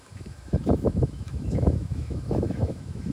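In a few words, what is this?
footsteps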